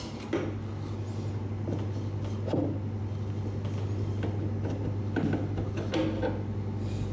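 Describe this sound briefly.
Scattered knocks, clinks and clatter of hard items being handled.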